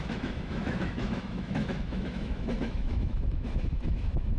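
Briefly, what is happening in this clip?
Freight train tank cars rolling past close by, their wheels clattering steadily over the rail joints.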